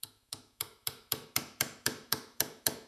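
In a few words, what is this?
carving knife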